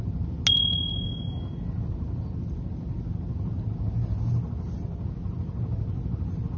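A single bright metallic ding, like a small bell struck once, about half a second in, ringing out briefly. Under it, a steady low rumble of wind on the microphone.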